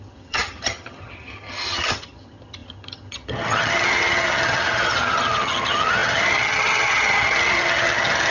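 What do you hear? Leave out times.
A few knocks and clicks.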